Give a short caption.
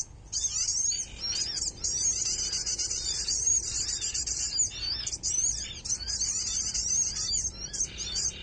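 Bird-lure recording played through a speaker: a busy, almost unbroken chorus of rapid high-pitched sunbird chirps and trills, used to draw wild sunbirds to lime sticks.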